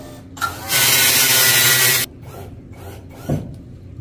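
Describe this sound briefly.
Two loud bursts of hissing spray.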